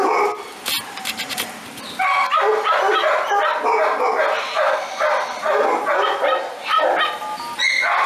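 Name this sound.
dog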